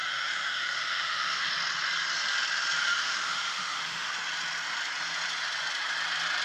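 Diesel engine sound of a Class 37 locomotive played by an N gauge model's DCC sound decoder through a tiny speaker, running steadily as the model moves, with the deep low end missing.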